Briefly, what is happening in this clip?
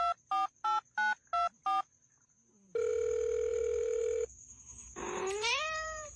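Telephone keypad tones.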